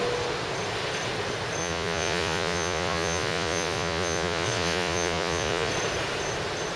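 Steady rushing noise of wind and surf, with a faint high chirp repeating about two to three times a second from about half a second in.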